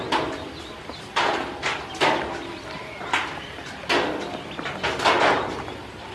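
Ducklings jostling in a plastic tub, making short irregular sounds about one or two a second, each trailing off quickly.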